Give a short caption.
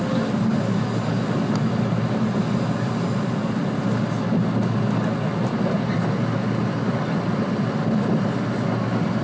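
Running noise heard inside the passenger car of a JR 485-series electric train: a steady low rumble of wheels on rails, with a few irregular louder bumps.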